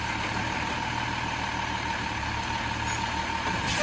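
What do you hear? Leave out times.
Diesel Autocar WXLL garbage truck with a McNeilus Autoreach side-loading arm, its engine running steadily with a steady thin whine over it. Several short, sharp sounds break through.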